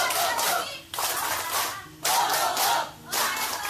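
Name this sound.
group laughter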